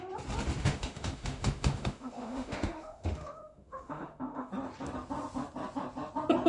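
A young chicken clucking, its calls louder near the end, among scratchy clicks, rustles and a few low thumps as it moves and pecks at the floor.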